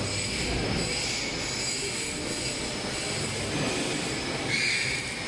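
Butyl rubber coating machine and the surrounding factory machinery running: a steady mechanical din with several high, constant whining tones over it. About four seconds in, a brief louder high-pitched sound stands out for about half a second.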